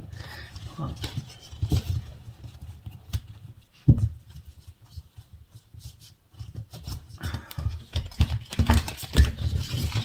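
Heart-shaped oracle cards being shuffled by hand: quiet, irregular card clicks and rustles, with one sharper knock about three and a half seconds in and a pause of a couple of seconds after it before the shuffling picks up again.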